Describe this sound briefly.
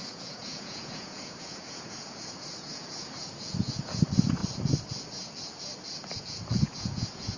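A steady chorus of chirping insects, high-pitched and rapidly pulsing.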